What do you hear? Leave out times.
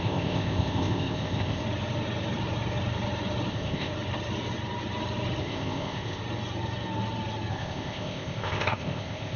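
Motorcycle engine of a tricycle running steadily on the move, heard from inside the sidecar: a low drone with a faint whine that rises and falls gently.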